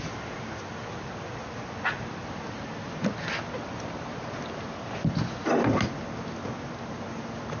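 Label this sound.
knocks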